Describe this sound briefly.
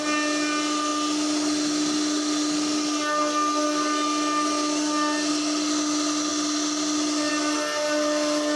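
CNC router spindle carving a solid-wood door panel: a steady whine from the spindle with the hiss of the bit cutting wood.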